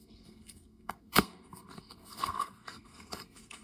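A small product box and its insert being handled and opened by hand: two sharp clicks about a second in, then soft rustling and light tapping of the packaging.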